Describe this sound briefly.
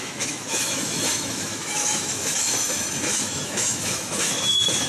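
Train moving through the station tracks and coming closer. It starts with high wheel squeal.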